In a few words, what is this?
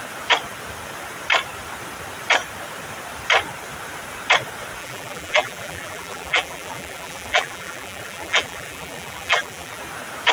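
clock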